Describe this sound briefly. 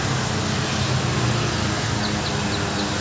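Steady hum of distant traffic, with thin, high chirps of small birds coming in several short runs.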